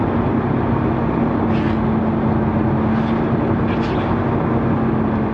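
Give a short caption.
Semi truck's diesel engine running as the truck rolls slowly at low speed, a steady drone with a pitched hum.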